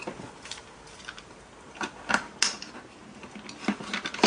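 Plastic casing of a 12 V Black & Decker drill battery pack being fitted back together by hand: scattered light plastic clicks and knocks with some rubbing, the sharpest knock near the end.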